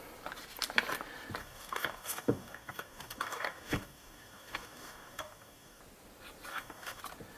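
Light, irregular taps and clicks of a knife cutting through a block of butter on the kitchen counter.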